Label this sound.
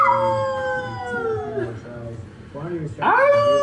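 toddler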